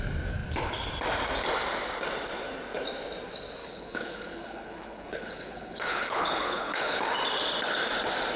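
Pickleball rally: the plastic ball popping sharply off the paddles in a quick exchange, about two hits a second, with a short lull midway before the exchange picks up again.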